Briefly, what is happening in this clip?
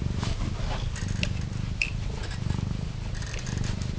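Black domestic cat purring steadily and close up.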